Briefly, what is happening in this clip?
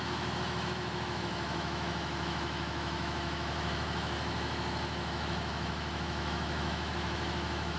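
1980 Ford L9000 dump truck's Cummins NTC290 diesel engine running while the power take-off drives the hydraulic hoist raising the dump bed.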